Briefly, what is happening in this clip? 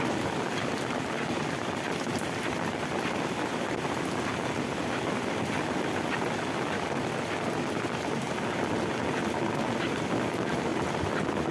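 Heavy rain falling steadily on a wet paved road and leafy vegetation, an even hiss of drops.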